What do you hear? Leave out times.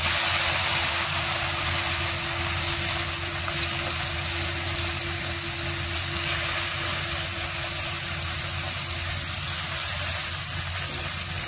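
Chopped garlic and onion sizzling quietly in oil in a wok, with small crackles.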